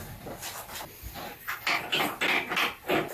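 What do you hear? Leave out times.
Clunks, knocks, scrapes and rubbing of hard plastic and metal telescope-base parts being handled as the azimuth drive housing is unscrewed and opened.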